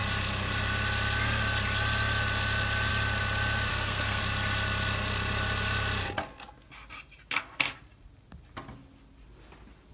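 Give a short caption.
Typical GC6880MD3Y industrial sewing machine running at a steady speed with its bobbin winder engaged, winding thread onto the bobbin, with a high whine over the motor hum.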